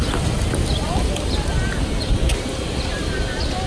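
Outdoor ambience beside a park road: a steady low rumble, faint voices of people passing, short chirps, and scattered sharp clicks and ticks.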